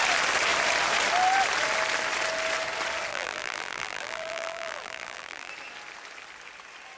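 Concert audience applauding, with a few scattered shouts and whistles, fading out steadily.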